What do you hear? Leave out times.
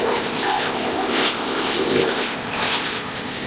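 Off-road racing truck engines revving, their pitch rising and falling over and over as the trucks accelerate and back off. There are several short rushes of noise in between.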